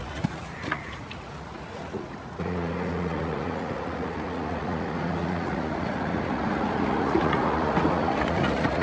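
Goat kids sparring on a wooden bench: scattered knocks and clicks of hooves and heads on the planks. About two and a half seconds in, a steady machine drone with a low hum comes in and stays.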